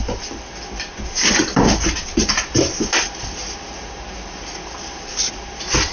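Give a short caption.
A dog and a cat play-fighting on wooden floorboards.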